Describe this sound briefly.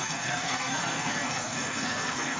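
Sawmill machinery running steadily: a constant engine-like drone with a hiss on top.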